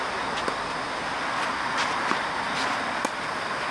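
Tennis rally: a tennis ball struck by racket strings gives two sharp pocks, one a little over two seconds in and a louder one about three seconds in, over a steady background hiss.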